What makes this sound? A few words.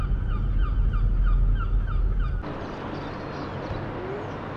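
gull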